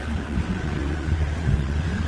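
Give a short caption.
Steady roar of a large mountain waterfall: a deep rumble under an even rushing hiss, with no breaks.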